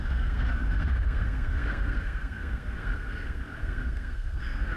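Strong wind buffeting the microphone in gusts over choppy water, with a faint steady tone underneath.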